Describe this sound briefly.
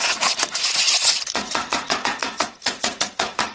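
Keys of a low-profile Apple aluminium keyboard clattering as a foil-wrapped chocolate bear is pressed down on them, mashing several keys at once.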